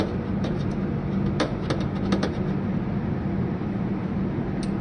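Steady background machine hum with a constant low drone, with a few light clicks and taps as a bamboo sushi mat is pressed and rolled on a steel counter.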